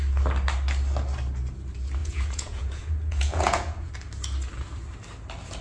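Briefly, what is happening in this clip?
Pages of a large hardback photography book being turned one after another.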